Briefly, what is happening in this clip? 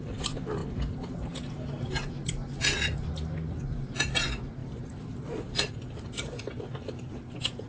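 A person eating close to the microphone: chewing, with scattered small clicks of a metal spoon and fork against a plate and plastic food tubs, over a low steady hum.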